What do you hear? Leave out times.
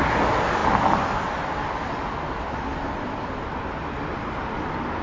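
Cars passing on a wet city street, their tyres hissing on the wet road.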